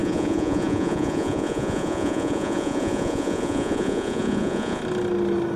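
Inside a moving city bus: steady engine and road noise with a droning hum that falls in pitch over the last couple of seconds as the bus slows.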